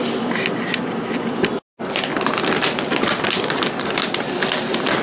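Plastic bag of frozen chicken breasts crinkling and crackling as it is handled, with a few light knocks before it; the sound drops out completely for a moment about one and a half seconds in.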